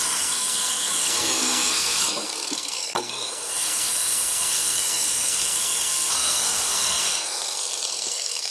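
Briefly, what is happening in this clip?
Corded Makita circular saw cutting through film-faced plywood: three long, loud cuts.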